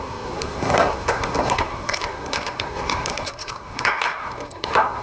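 Stainless steel sanitary tri-clamps being loosened and opened by hand: irregular light metallic clicks and clinks as the wing nuts turn and the hinged clamp bands knock against the steel fittings.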